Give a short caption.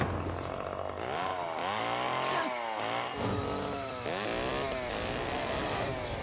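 Chainsaw revving over and over.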